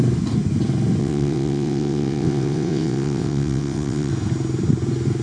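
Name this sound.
vehicle engine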